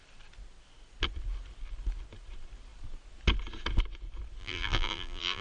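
Irregular close knocks, clatters and scuffs as a dirt bike is handled on a rocky trail, over a low rumble. The loudest thumps come about three and a half to five seconds in.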